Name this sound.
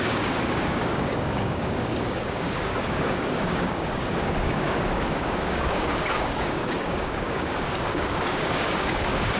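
waves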